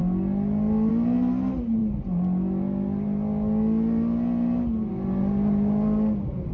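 Honda K24 2.4-litre four-cylinder engine in a modified EP3 Civic Type R, heard from inside the cabin under acceleration. The revs climb, fall sharply at a gear change about two seconds in, then hold nearly steady and drop again near the end as the driver eases off or shifts.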